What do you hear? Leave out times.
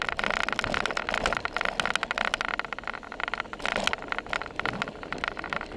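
Constant rattling, knocking and rushing from a seatpost-mounted camera on a cyclocross bike ridden hard over bumpy grass and dirt, with a faint steady whine underneath.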